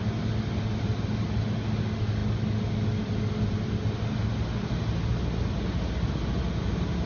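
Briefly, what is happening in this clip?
Cessna 172R's four-cylinder Lycoming engine and propeller droning steadily in cruise, heard inside the cabin.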